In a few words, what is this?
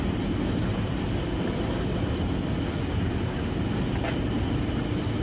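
cricket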